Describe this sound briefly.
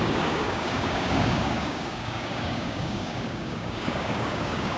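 Small waves washing onto a sandy beach, with wind buffeting the microphone.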